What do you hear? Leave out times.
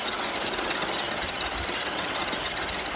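A Traxxas TRX-4 and an HPI Venture, electric RC crawler trucks, driving fast over gravel.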